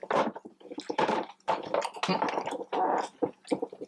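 Close-up, wet chewing and mouth sounds of people eating sauced boneless chicken wings: irregular smacks, squelches and small clicks, over a faint steady hum.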